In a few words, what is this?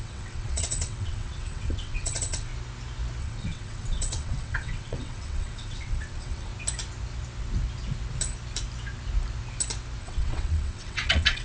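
computer mouse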